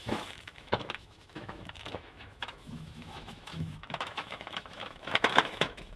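Crinkling and crackling of Vycor Plus self-adhered window flashing tape and Tyvek house wrap being handled and pressed into place over a window, in irregular clusters, busiest about five and a half seconds in.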